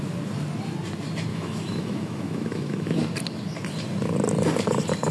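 Cat purring steadily in a low, pulsing rumble, close up. Soft rustling and clicks grow louder about two-thirds of the way through.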